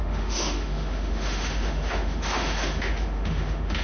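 A handful of short rustles and scrapes of fabric being handled, over a low steady hum.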